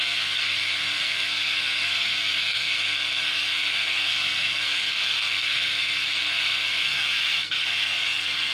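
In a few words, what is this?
spirit box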